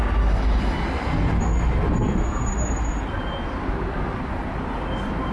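Low rumble of city street traffic, a heavy vehicle passing, louder in the first half and easing off.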